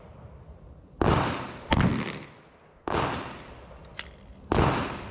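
Handgun shots fired at a deliberate pace: three shots spaced about two seconds apart, each followed by a long echoing tail. Two shorter, sharper cracks fall between them.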